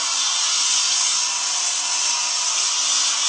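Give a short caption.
Electric angle grinder running steadily while cutting into a masonry wall, a continuous grinding noise.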